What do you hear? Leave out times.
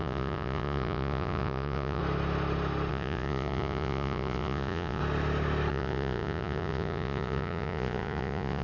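Yamaha Junoon motorcycle engine running steadily on a stand, its spinning rear tyre driving a small water pump by friction.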